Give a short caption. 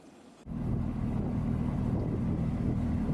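Shrimp deep-frying in a pot of oil on a camp stove.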